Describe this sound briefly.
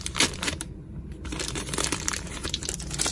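Thin plastic bag crinkling and rustling as it is handled and opened.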